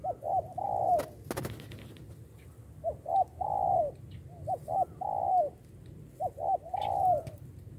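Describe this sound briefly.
Spotted dove cooing over and over in short phrases of two to four low notes, with a couple of sharp clicks between phrases.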